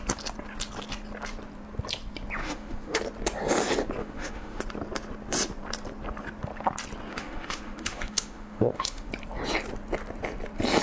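Close-miked chewing of a full mouthful of food, with dense wet smacks and mouth clicks and a few louder clusters of chewing, over a faint steady hum.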